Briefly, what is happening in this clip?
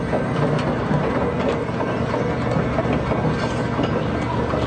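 Toy RC excavator's small electric motors and gearboxes whirring steadily as it drives on its tracks and works its boom.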